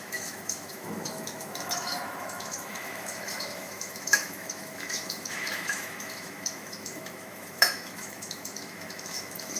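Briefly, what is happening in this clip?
Egg-battered cod kokotxas and sliced asparagus frying in a pan of oil.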